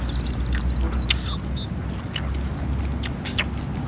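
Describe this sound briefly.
Eating sounds: close chewing and crunching, scattered crisp clicks over a steady low rumble.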